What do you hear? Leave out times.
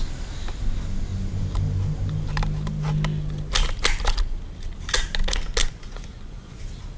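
Handling noise of a handheld video camera being set back onto its tripod: a low rubbing rumble.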